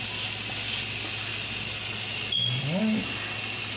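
Sliced hot dogs sizzling on a hot griddle pan as they are laid down, a steady frying hiss. A short, high-pitched squeak about two and a half seconds in is the loudest moment.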